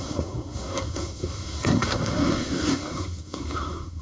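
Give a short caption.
Irregular rustling and crinkling with scattered sharp knocks: a padded nylon jacket and cloth work gloves moving and brushing close to the microphone.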